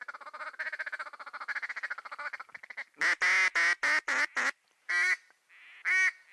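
A hen duck, a live mallard-type decoy, calling. It makes a fast chattering run for about three seconds, then a string of about seven loud quacks, then three single quacks about a second apart.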